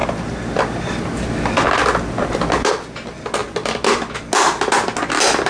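Hands handling and pressing the case of a Mercury TR 8000 cassette recorder as its back is fitted on: irregular clicks, knocks and rubbing scrapes, loudest about two seconds in and again through the second half.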